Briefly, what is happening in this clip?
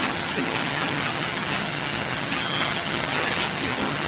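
Freight train of loaded tank wagons rolling past on the rails.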